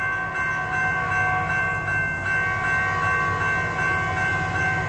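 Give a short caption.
BNSF intermodal trailer train rolling past a grade crossing, its flatcar wheels clattering over the rails, with the crossing bells ringing steadily.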